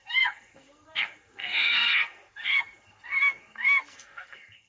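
A goose honking: about seven short calls that rise and fall in pitch over some four seconds, with one longer, harsher call in the middle.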